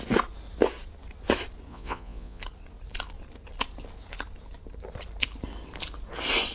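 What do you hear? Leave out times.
Close-miked crunching and chewing of a golden-crusted deep-fried food. Sharp crackly crunches come throughout.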